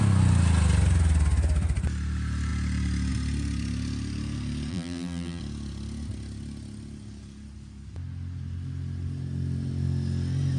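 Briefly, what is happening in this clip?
Yamaha Grizzly 700 single-cylinder engine driving a 4x4 golf cart around a yard.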